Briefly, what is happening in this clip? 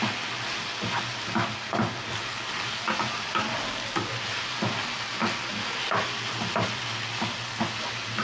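Wooden spoon stirring a chicken filling in a nonstick frying pan: a steady sizzle of frying under irregular knocks and scrapes of the spoon.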